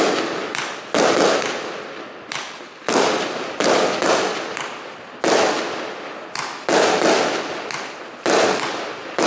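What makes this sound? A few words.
fireworks cake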